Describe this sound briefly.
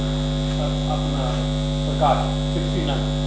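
Steady electrical mains hum on the microphone feed.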